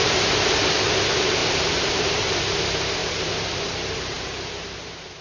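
White water rushing out beneath the gates of a river dam's spillway: a steady, even rush that fades out over the last second or so.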